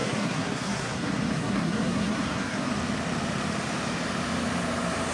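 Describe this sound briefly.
Road traffic passing close by: cars, motorcycles and trucks with engines running and tyres on the road.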